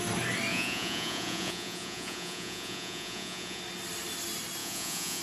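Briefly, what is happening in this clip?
Benchtop table saw starting up and running loud while cutting oak boards.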